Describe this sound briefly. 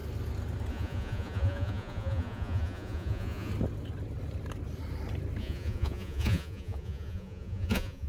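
Motorhome engine idling steadily with a low hum.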